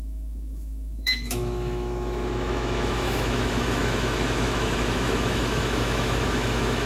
Sound effects > Objects / House appliances
MACHAppl-Samsung Galaxy Smartphone Microwave, Press Buttons, Start, Run, Stop, Beeping Nicholas Judy TDC
A microwave pressing buttons, starting, running and stopping with beeps.